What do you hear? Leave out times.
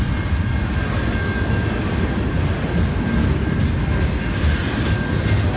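Double-stack intermodal freight train rolling past: a steady rumble and clatter of the well cars' wheels on the rails, with a thin steady high tone above it.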